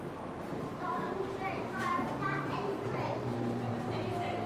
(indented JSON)
{
  "title": "Fountain Lane - Inside a shopping mall",
  "date": "2010-02-15 22:47:00",
  "latitude": "54.60",
  "longitude": "-5.93",
  "altitude": "12",
  "timezone": "Europe/Berlin"
}